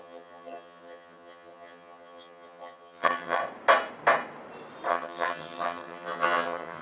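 Steel wire brush scrubbing back and forth over a fresh arc-weld bead on a steel T joint, cleaning it after the slag is chipped off. Faint scratching at first, then a run of loud, harsh strokes from about three and a half seconds in.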